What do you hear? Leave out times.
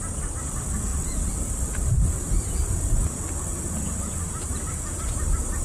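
Bush ambience: a steady high-pitched insect drone, with a bird calling over and over in short repeated notes.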